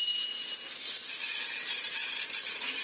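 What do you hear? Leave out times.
A train rolling slowly through station trackwork, getting steadily louder, with a couple of knocks from the wheels on the rail joints.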